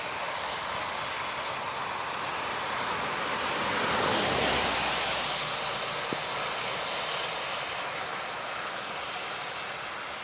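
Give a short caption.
Steady hiss of rain and wet-road traffic on a freeway.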